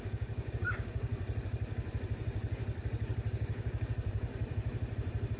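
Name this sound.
vehicle engine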